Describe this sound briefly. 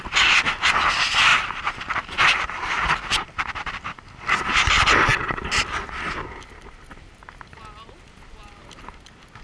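Heavy panting breaths in irregular bursts, with quieter gaps between them.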